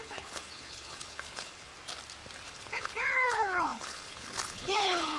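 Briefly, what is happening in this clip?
Two drawn-out vocal calls that slide down in pitch.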